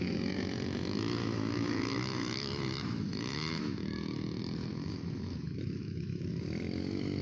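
Dirt bike engines revving hard around a motocross track, the pitch rising and falling as the bikes accelerate and pass.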